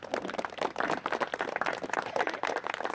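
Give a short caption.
Audience applauding.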